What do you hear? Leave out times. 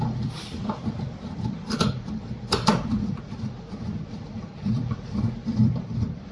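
Screwdriver turning out the screws of a stainless-steel pool light face ring, with uneven low creaking and scattered sharp metal clicks.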